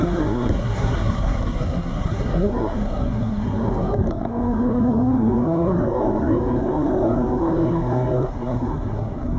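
C5 Corvette Z06's LS6 V8 heard from inside the cabin on track, with a hiss of wind and tyres. The engine note dips briefly about two and a half to three and a half seconds in, then climbs steadily under acceleration for about four seconds, and drops away near the end.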